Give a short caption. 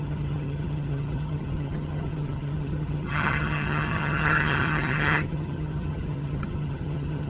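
A semi truck's diesel engine idling steadily, heard inside the cab.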